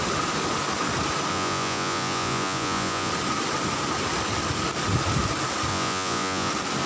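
Steady rush of water cascading down rocks into a shallow stream, with a thin steady tone running through it.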